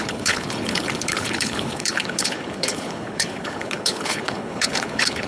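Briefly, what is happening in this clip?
Hands rubbing and washing salted sardines in water in a steel basin: irregular splashing and trickling with many small, sharp clicks.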